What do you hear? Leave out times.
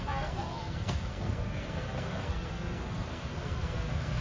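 Outdoor street-market bustle: scattered customer voices over a steady low rumble of street traffic.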